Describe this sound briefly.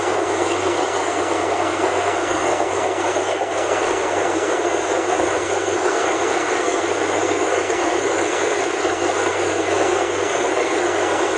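Borewell drilling rig running, a loud, steady machine noise with a constant low hum.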